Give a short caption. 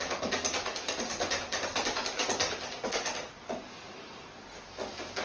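Wire whisk beating pancake batter in a plastic bowl: a fast, steady clatter of the wires against the bowl and through the batter, with a few short pauses.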